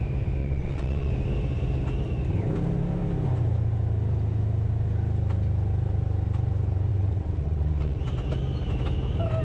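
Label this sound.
UTV engine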